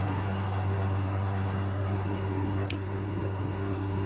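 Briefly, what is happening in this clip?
Ceiling-mounted Singer electric space heater running, its fan blowing air steadily over a low, even motor hum.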